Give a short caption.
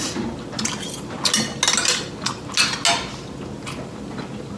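A spoon clinking against a ceramic soup bowl a few times, with soft eating sounds in between.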